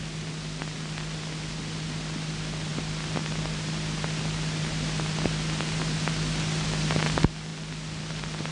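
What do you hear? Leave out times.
Worn soundtrack of an old film copy with no sound on it: an even hiss over a steady low hum, with scattered crackles and pops.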